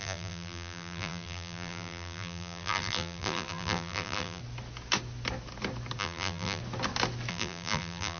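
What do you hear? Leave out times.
Colored pencil scratching on stamped cardstock in quick, short strokes, with scattered small clicks and taps of the pencil tip on the card. A faint steady hum runs underneath.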